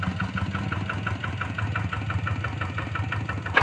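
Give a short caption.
Single-cylinder Kubota RD diesel engine of a two-wheel hand tractor chugging at a steady, even beat while the tractor works a muddy field.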